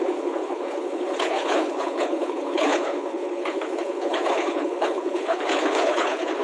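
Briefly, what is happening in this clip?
JCB backhoe loader's diesel engine running steadily under load as the backhoe digs, with frequent sharp knocks and clatters as the bucket scrapes through broken stone and rubble.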